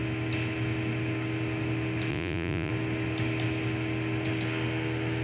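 Computer mouse clicking: about eight sharp clicks, several in quick pairs, over a steady electrical hum.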